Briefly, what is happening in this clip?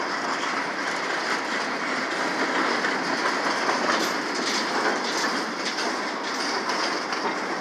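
Freight train cars rolling past, steel wheels clattering steadily over the rail joints.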